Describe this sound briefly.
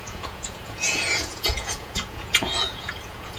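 Near-quiet eating.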